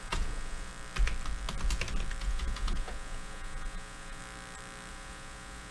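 Typing on a computer keyboard: a quick run of key clicks for about the first three seconds, then only a faint steady hum.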